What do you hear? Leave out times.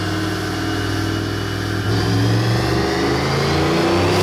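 Turbocharged LS V8 of a 2002 Chevy Tahoe running under load on a chassis dyno.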